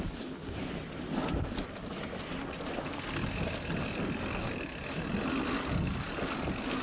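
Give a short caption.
Mountain bike being ridden along a dirt trail: tyres rolling, with irregular knocks and rattles from bumps along the way.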